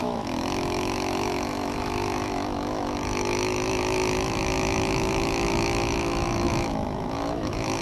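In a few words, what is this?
motorcycle engine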